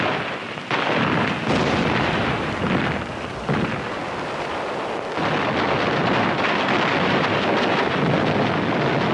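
Battle sound of artillery and gunfire: a steady noisy din with sharp blasts about a half, one and a half, two and a half and three and a half seconds in.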